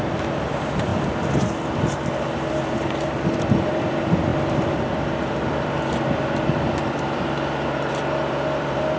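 Steady engine drone, a constant low hum with a few fixed tones over light noise, holding one level throughout.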